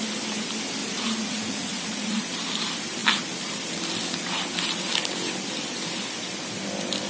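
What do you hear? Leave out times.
A knife cutting through the fibrous, watery stem of a banana plant on a stone surface: a string of crisp cuts and clicks at irregular intervals.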